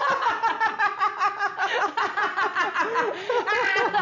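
A woman laughing hard: a rapid, unbroken string of high-pitched 'ha' bursts.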